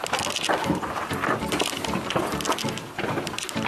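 Footsteps and scuffing of a group of people walking one behind another: irregular soft clicks and shuffles, with faint murmuring behind.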